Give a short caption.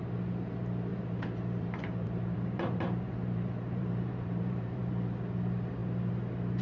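Metal spatulas chopping, tapping and scraping ice cream mix on the frozen steel plate of a rolled-ice-cream machine.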